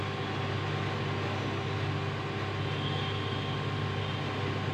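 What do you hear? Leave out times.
A steady mechanical hum with a few constant tones, unchanging in level, with a few faint short high chirps here and there.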